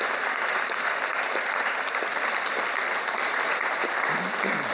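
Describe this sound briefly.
Applause from a chamber full of seated members.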